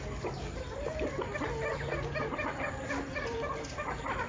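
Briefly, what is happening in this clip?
Chickens clucking faintly: many short calls, one after another.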